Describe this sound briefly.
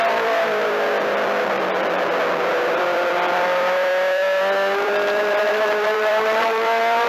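Four-cylinder Mini-Stock race car engine heard from inside the car at racing speed.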